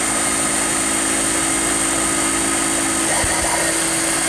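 Ninja Express Chop (QB1004) 450-watt blender motor running steadily with a steady whine as it blends a thick smoothie of almond milk and frozen berries.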